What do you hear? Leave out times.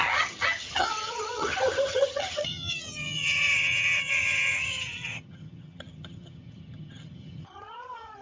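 Parrots squawking under splashing running water.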